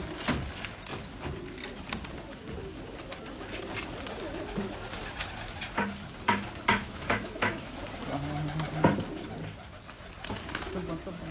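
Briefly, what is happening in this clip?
Domestic pigeons cooing in low, repeated warbles, with sharp wing claps and flapping as birds take off and land.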